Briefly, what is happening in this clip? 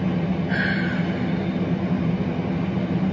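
Steady low room hum.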